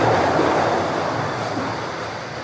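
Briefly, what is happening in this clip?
Tokyu 5080 series electric commuter train running past close by.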